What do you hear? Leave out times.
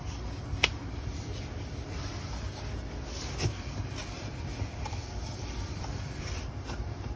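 Rubbing and shuffling of a person shifting about in a cramped hiding spot.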